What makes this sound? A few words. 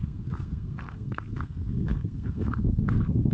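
footsteps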